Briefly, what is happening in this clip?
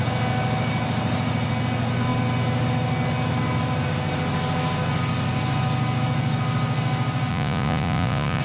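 Class 68 diesel-electric locomotive's V16 diesel engine under heavy power, thrashing as it pulls a passenger train away from a standstill. The engine note is a loud, steady, pulsing throb.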